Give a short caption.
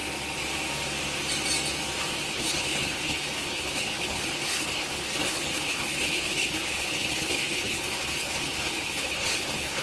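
Jarraff tree trimmer running steadily, its diesel engine and hydraulics droning with a steady whine, while the boom-mounted saw works in the tree limbs. Short sharp cracks come now and then, several times over the stretch.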